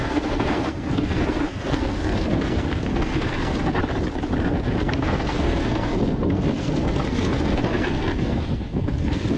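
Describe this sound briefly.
Wind rushing over an action camera's microphone as an e-mountain bike rolls fast down a rough dirt trail, with steady tyre noise and the bike rattling over the rocky ground.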